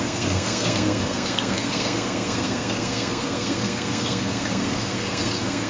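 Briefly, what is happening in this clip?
Tap water running steadily into a sink over a low steady hum, with faint scattered ticks.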